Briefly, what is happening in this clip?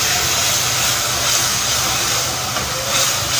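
Wet ground onion-tomato masala paste sizzling loudly in hot mustard oil in a metal kadai as it is stirred with a wooden spatula. The sizzle slowly dies down as the paste cools the oil.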